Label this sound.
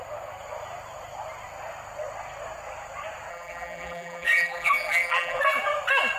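dog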